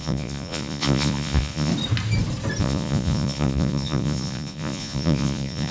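A low, steady engine drone on a fishing boat deck, with scattered knocks and a heavier thump about one and a half seconds in as fish-box lids are handled and a fish is put away.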